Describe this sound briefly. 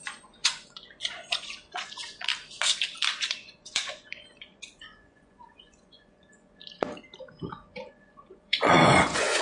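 Close-up wet eating sounds from a person eating curry with puri by hand: many quick lip smacks and chewing clicks.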